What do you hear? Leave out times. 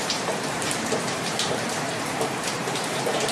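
Steady rain falling, an even hiss with scattered individual drops ticking out sharply above it.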